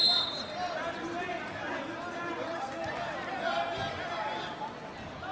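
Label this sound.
whistle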